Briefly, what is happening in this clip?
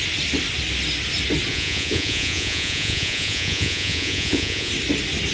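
Passenger train coaches rolling away along a curve. Wheels clack irregularly over rail joints under a steady low rumble, with a continuous high-pitched squeal above.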